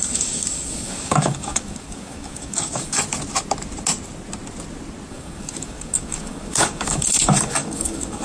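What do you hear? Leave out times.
Scattered small clicks and brief scrapes of hard plastic being handled, as a toy lantern's lid and its fastening are worked at with a utility knife and fingers.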